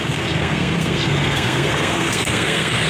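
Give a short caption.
Motor vehicle engines running in steady traffic.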